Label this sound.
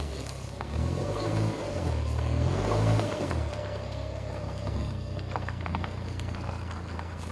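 car engine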